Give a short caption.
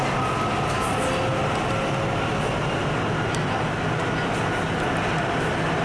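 Nuremberg U-Bahn train running through a tunnel, heard from inside the car: a steady rumble with a faint whine above it.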